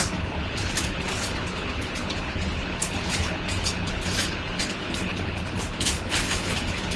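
Low, steady room hum with scattered faint clicks and ticks.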